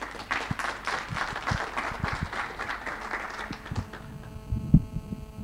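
Audience applauding for about four seconds, then dying away to a steady electrical hum. Near the end come two heavy thumps from the microphone being handled on its stand.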